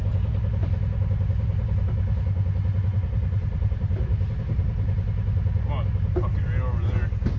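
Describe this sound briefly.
Kawasaki Teryx side-by-side's V-twin engine idling steadily.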